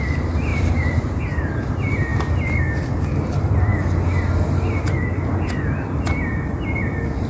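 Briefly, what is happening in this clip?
An animal calling over and over outdoors at night.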